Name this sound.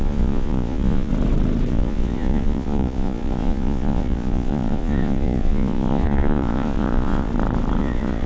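cat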